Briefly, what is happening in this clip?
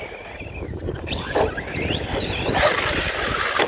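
Arrma Outcast RC truck's Surpass Hobby brushless electric motor whining as it is driven, its pitch rising and falling with the throttle, over wind on the microphone.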